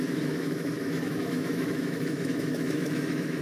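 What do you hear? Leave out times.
An engine running steadily at an even speed, with no change in pitch.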